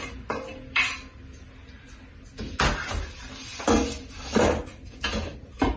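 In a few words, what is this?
pots and pans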